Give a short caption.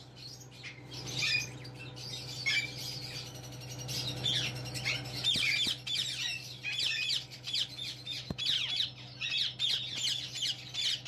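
Several parrots squawking, with harsh calls in quick overlapping succession over a steady low hum.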